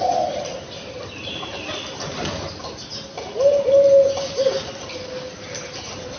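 Soft, low cooing bird calls: a short call near the start, then a cluster of short arched notes about three and a half seconds in. Light taps of beaks pecking food on concrete are heard among them.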